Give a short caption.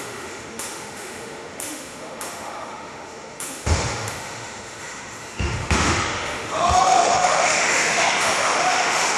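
Table tennis ball clicking back and forth off bats and table in rallies. After points, loud cheering and talking from the spectators breaks out suddenly.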